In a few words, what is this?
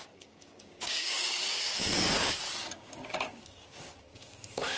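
metalworking tools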